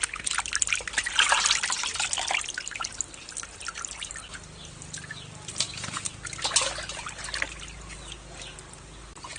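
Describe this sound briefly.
Water splashing and trickling in a steel basin as whole squid are rinsed by hand.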